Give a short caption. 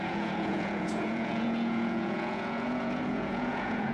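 Several demolition race cars' engines running around a paved oval, a steady drone of overlapping engine pitches rising and falling slightly as the cars pass.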